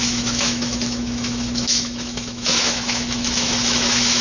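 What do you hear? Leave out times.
Rummaging for a bag of frozen spinach in a freezer: frozen packages knock sharply a few times and a plastic bag crinkles, over a steady low hum.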